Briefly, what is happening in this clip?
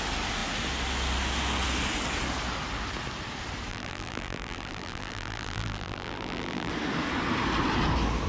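Cars passing on a rain-soaked road.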